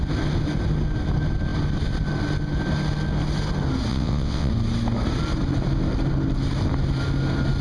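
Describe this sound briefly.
Watercraft engine running at speed with a thin high whine over its drone.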